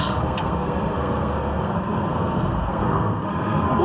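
Steady road noise inside a moving car's cabin: tyre and engine hum.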